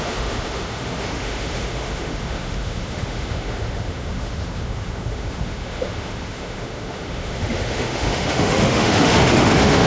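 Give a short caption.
Ocean surf washing against a boulder jetty.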